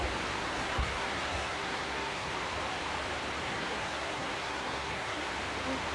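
Steady hiss of rain falling, with a soft thump about a second in.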